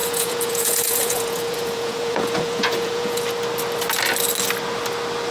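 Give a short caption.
Fishing tackle rattling in three short jangly bursts as a small skipjack herring is reeled in and lifted aboard on a spinning rod.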